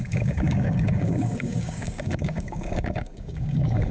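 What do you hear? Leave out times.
Scuba diver's breathing heard underwater through the camera housing.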